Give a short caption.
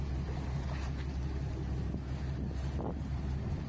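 Boat engine running with a steady low drone.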